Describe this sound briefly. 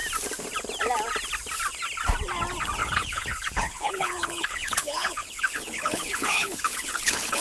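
A flock of young Black Jersey Giant meat chickens cheeping and clucking nonstop, with many short high calls overlapping.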